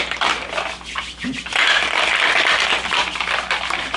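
Ice rattling inside a stainless-steel cocktail shaker shaken hard by hand: a fast, continuous rattle that gets louder a couple of seconds in.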